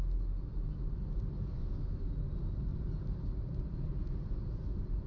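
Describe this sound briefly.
Steady low rumble of a car driving along a highway: engine and tyre road noise, heard from inside the car.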